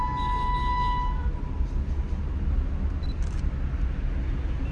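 Distant train horn holding one long steady note, cutting off about one and a half seconds in, over a steady low rumble. A few faint short high chirps come later.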